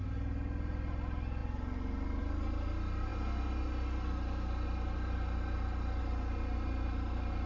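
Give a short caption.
Can-Am Outlander ATV engine running as the quad rides along a dirt trail.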